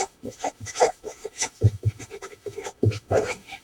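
Felt-tip marker writing on paper: a run of faint, short, irregular strokes as numbers and letters are written.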